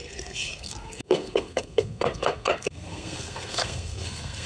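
A spoon beating a flour, egg and milk batter in a bowl: about seven quick strokes, roughly four a second.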